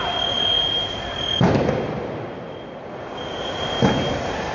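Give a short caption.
On-scene sound of a fire in an airport terminal.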